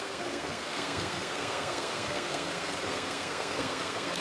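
Steady hiss, with one sharp click near the end.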